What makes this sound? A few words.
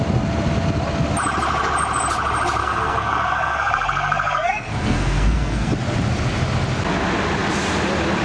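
siren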